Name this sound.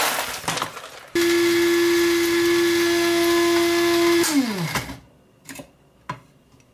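coffee grinder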